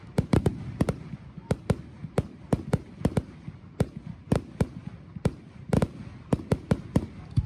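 Aerial fireworks shells bursting close by: a rapid, irregular series of sharp bangs, several a second, over a continuous background rumble.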